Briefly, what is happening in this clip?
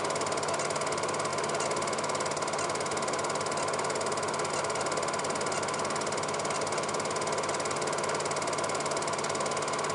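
Cine film projector running: a steady, unchanging mechanical clatter from the film transport.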